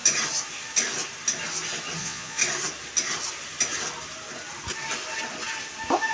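A spatula stirring and scraping a masala paste frying in oil in a metal frying pan, with a faint sizzle. The scrapes come about twice a second and thin out near the end. The spice paste is being fried until it turns red.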